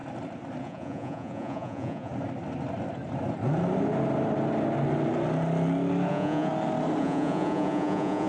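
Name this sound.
race car engine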